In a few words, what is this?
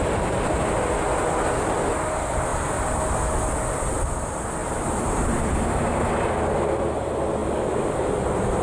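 jet airliner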